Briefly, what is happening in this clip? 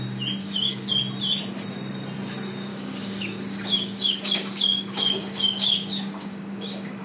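White Pekin ducklings peeping: repeated runs of short, high calls that come in bursts several times, over a steady low hum.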